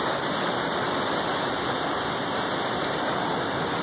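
Heavy thunderstorm rain falling steadily, heard through a closed window.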